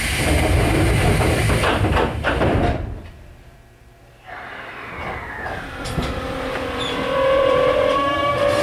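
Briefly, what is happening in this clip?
Keisei 3700-series electric train pulling away from a station, heard from inside the car: the inverter-driven traction motors whine in several tones that rise slowly in pitch as it gathers speed.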